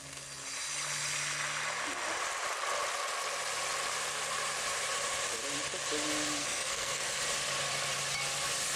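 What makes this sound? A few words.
frying food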